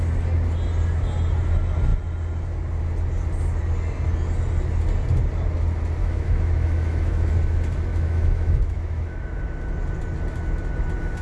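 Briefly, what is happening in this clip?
Cabin noise of an Alexander Dennis Enviro400 MMC diesel double-decker bus travelling at speed: a steady low engine and road drone with tyre noise, and a faint high whine that comes and goes.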